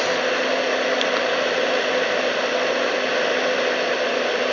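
Backhoe loader's diesel engine running steadily at low revs, a level hum under an even hiss.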